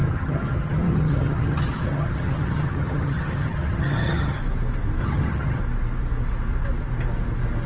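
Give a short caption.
Inside a passenger train car stopped at a station: a steady low drone from the train, with passengers talking quietly in the background.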